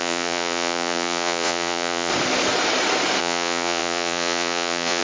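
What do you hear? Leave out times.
Steady, even rushing hiss of room background noise with a faint constant hum; nothing else stands out.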